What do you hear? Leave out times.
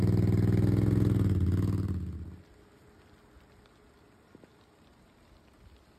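Can-Am ATV engine running loudly through its exhaust.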